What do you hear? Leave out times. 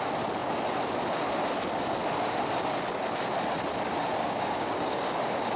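Thai ordinary passenger train running steadily on an elevated concrete track, heard at an open carriage window: a constant rushing rumble of wheels on rail. A faint thin high whine sits over it, with a few brief clicks.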